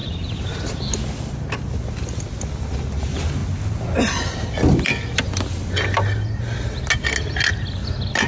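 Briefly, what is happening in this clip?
Steel lug wrench on a car wheel's lug nuts, clinking and knocking irregularly as it is fitted over the nuts and turned to loosen them.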